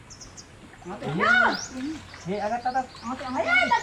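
A person's voice calling out: one long call that rises and then falls in pitch, starting about a second in. It is followed by more shouted, wordless calling.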